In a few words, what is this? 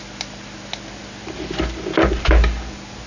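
microphone button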